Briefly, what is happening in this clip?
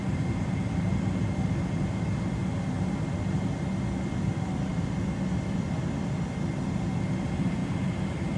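Cabin noise of a Boeing 777-200LR with its GE90 engines at ground idle: a steady low rumble with a faint high whine over it, unchanging throughout.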